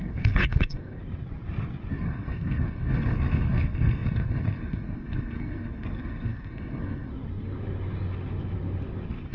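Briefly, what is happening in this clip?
Ambient sound of a small fishing boat at sea in wind and swell: a steady rumble of wind and water. Scattered handling knocks cut through it.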